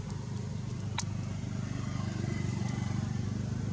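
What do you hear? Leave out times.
Steady low motor rumble, like a vehicle engine running.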